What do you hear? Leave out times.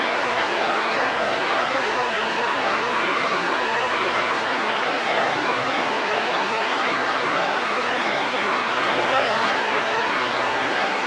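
CB radio static: a steady, even hiss from the receiver between transmissions on a skip channel.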